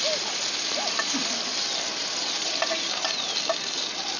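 Food frying in a pan, a steady sizzle, with a few light clicks of metal tongs against the pan about three seconds in.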